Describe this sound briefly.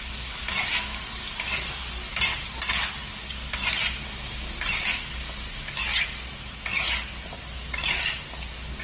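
A spatula stirring and scraping in a metal wok, pork and chili peppers stir-frying over a steady sizzle.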